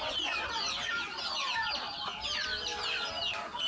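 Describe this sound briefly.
A flock of chicks peeping continuously in short, high, falling chirps, with hens clucking now and then, as they feed.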